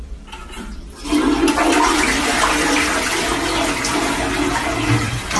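Toilet flushing: water rushes and swirls into the bowl, starting about half a second in and cutting off abruptly near the end.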